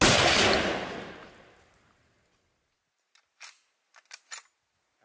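A single rifle shot from a scoped hunting rifle, its report echoing and dying away over about a second and a half. A few short, sharp clicks follow about three and a half seconds in.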